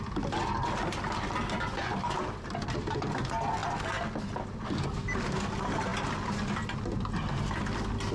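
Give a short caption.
Aluminium drink cans and plastic bottles clinking, rattling and crinkling as they are handled and fed one after another into a reverse vending machine, with many short clinks throughout. A steady low hum runs underneath.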